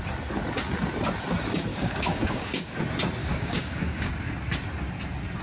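Steam-hauled passenger train passing at a steady speed: a low rumble with the wheels clacking over the rail joints about twice a second.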